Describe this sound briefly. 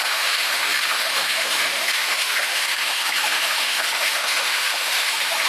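Heavy rain and harvested rooftop rainwater pouring down into a well: a steady, even rush of splashing water.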